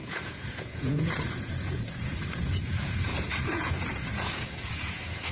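Hand sickle cutting through dry wheat stalks, with a few crisp crunches and rustles of dry straw at irregular intervals.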